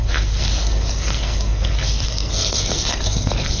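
Footsteps crunching and rustling through dry straw and stubble in an irregular walking rhythm, with a few sharper crackles a little before the end.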